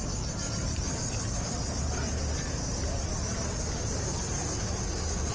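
A dense chorus of cicadas buzzing continuously at a high pitch, with a fast shimmering pulse. A low rumble sits underneath.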